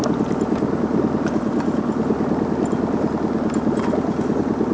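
Boat motor running steadily at trolling speed, with a few faint ticks over it.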